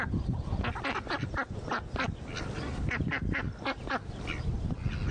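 Domestic ducks quacking: a run of short quacks, a brief pause, then a second run.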